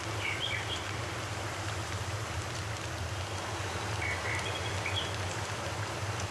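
Steady outdoor background noise with a low rumble, and short bird chirps about half a second in and again about four and a half seconds in.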